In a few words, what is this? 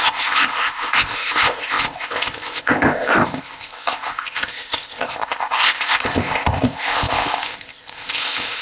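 paper rustling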